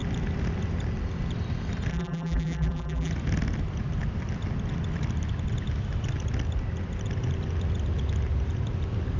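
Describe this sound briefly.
Motorbike engine running steadily while riding through traffic, with wind noise on the microphone.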